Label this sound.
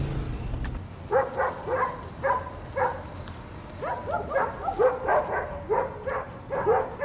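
dog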